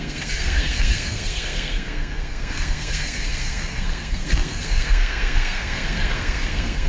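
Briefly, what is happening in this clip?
Wind buffeting the microphone over the hiss and spray of a wakeboard cutting across the water, with the tow boat's engine droning faintly underneath.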